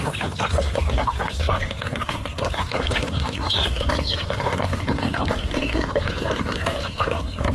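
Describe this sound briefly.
Flock of chickens clucking as they feed, with many small ticks from pecking and scratching.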